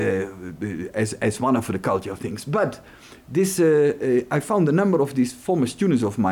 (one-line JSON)
{"title": "Office of Rosa Luxemburg Foundation, Johannesburg, South Africa - Jos Martens – proud people of the river…", "date": "2010-04-28 17:52:00", "description": "here Jos tells about his recent revising of Binga, now Basilwizi Trust has taken over the local development work. Basilwizi, that is \"the people of the river\"...\nThe entire interview with Jos Martens is archived here:", "latitude": "-26.14", "longitude": "28.03", "altitude": "1663", "timezone": "Africa/Johannesburg"}